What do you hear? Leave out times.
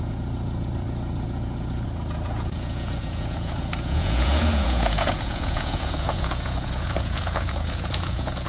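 Peugeot 405 sedan's engine idling steadily just after being started.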